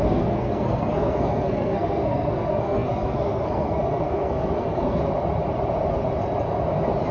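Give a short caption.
Interior running noise of a Singapore MRT North East Line train, heard from inside the passenger car: a steady rumble of wheels on rail and traction equipment as the train travels between stations.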